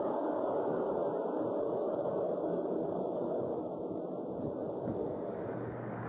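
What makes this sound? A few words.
jet engine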